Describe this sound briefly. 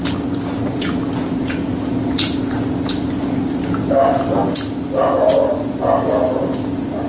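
Someone eating a rice meal by hand from a stainless-steel plate: wet chewing, lip smacks and finger-licking clicks, with fingers scraping and tapping the steel plate.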